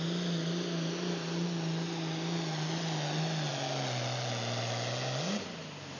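Turbocharged 466-cubic-inch diesel engine of an International 7250 Pro Farm pulling tractor running hard under full load as it drags the sled, its pitch dropping about three and a half seconds in as it lugs down. Near the end it revs briefly and the throttle comes off, and a high turbo whine slides down as the engine falls back.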